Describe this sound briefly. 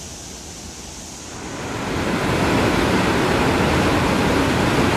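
Steady rush of the River Clyde in spate. It starts as a quieter hiss of rapids.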